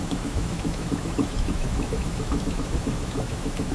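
Steady bubbling and fizzing of water in a seven-plate electrolysis hydrogen generator as gas streams off the powered plates, with many small pops and ticks.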